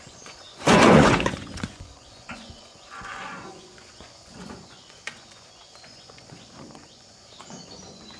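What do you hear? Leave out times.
Stones knocking and clacking irregularly as they are handled.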